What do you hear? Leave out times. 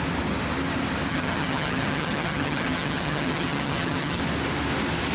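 Steady drone of a fishing trawler's engine, an even rumble with a constant low hum and no breaks.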